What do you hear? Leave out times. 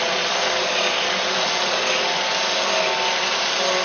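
Cordless drill driver running a drill-and-tap bit into acrylic sheet, cutting an M5 thread lubricated with WD-40.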